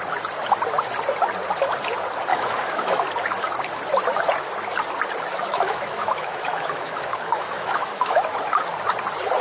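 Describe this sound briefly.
Water trickling and babbling steadily like a small stream, with many small quick splashes.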